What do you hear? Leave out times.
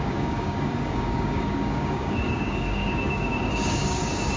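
London Underground Central line train standing with a steady rumble and hum.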